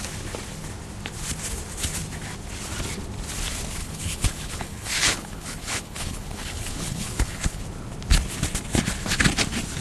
Tying shoelaces: a close-up listen to a very subtle sound when two pieces of string is being tied around each other. You can hear the fumbling of hands swooshing the string around each other and a harder sound of when the knot is being pulled so that it doesn't come loose. Can be used for dramatics and overexaggerating. Recorded with the Zoom H6, Rode NTG.